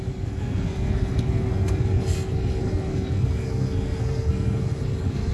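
Aircraft engines running steadily, heard from inside the cockpit as a low rumble with a constant hum.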